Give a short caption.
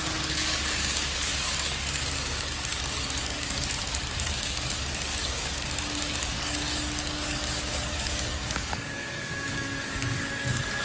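Model trains running on sectional track: a steady whirring hiss of small wheels and motors, with faint steady tones.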